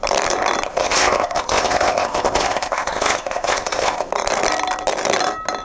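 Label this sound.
draw balls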